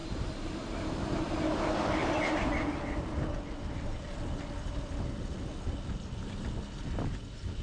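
Steady wind rumble on the microphone over the running noise of a vehicle, which swells about two seconds in.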